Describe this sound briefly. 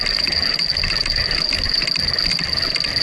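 Insects droning steadily at a high pitch, with irregular light clicks and rattles from a spinning reel and rod being handled.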